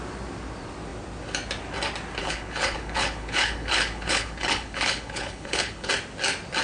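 A thin tool scratching into the textured layer of water-based cold wax and acrylic paint, in short repeated strokes about three a second, starting about one and a half seconds in.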